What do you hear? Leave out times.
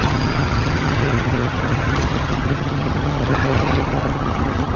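Steady wind and road rumble from riding a Lectric XP e-bike along a road, with passing car traffic.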